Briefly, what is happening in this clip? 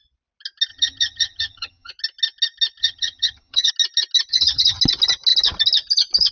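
Common kestrel giving a long, fast series of shrill repeated kee-kee calls.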